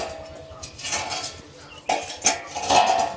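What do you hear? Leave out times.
Metal parts and tools clanking and knocking, several strikes ringing briefly, over a steady low hum.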